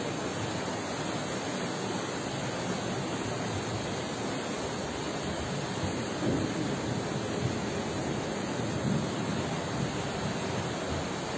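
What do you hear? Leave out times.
Muddy floodwater of a swollen river rushing past, carrying cut logs downstream: a loud, steady, unbroken noise.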